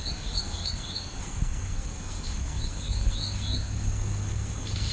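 A bird calling: a quick run of four short high notes, repeated once about two and a half seconds later, over a steady low rumble.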